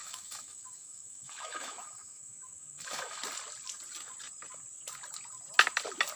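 A hooked wild tilapia thrashing at the surface, splashing the water in a few bursts, with the sharpest, loudest splashes near the end.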